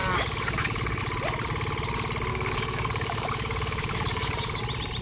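Small engine running steadily with a fast, even chug, driving a miniature water pump; it fades slightly near the end.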